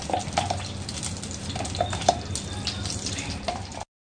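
Hot cooking oil in a clay pot sizzling faintly, with scattered small crackles and pops as it heats. The sound cuts out completely for a moment near the end.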